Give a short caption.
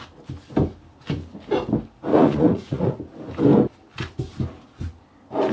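Gloved hands mixing and kneading wheat-flour tortilla dough on a ceramic plate, in a run of irregular strokes.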